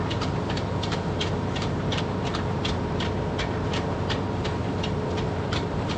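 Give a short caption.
Amphibious excavator's diesel engine running steadily, heard from the operator's cab.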